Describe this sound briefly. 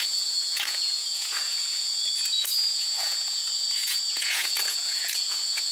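Insects trilling and chirping steadily.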